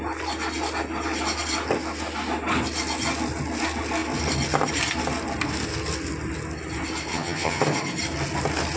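Clear plastic bags crinkling and rustling as a hand handles bagged aluminium car AC expansion valves, with a few light knocks of the parts against each other.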